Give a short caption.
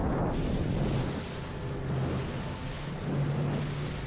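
Kiwikraft 585 HTS boat under way at speed: its outboard motor running as a steady low hum beneath heavy wind buffeting on the microphone and the rush of water off the hull.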